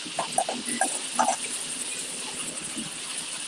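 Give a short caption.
Ginger slices sizzling steadily in hot oil in an aluminium stockpot.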